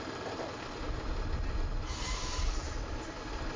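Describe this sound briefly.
Tatra 8x8 trial truck's diesel engine working hard at low revs while climbing a steep dirt slope: a deep, steady rumble.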